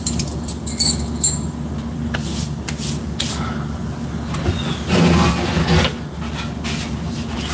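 Light clicks and clinks of things being handled, then a louder thump about five seconds in and a smaller one just after, over a steady low hum.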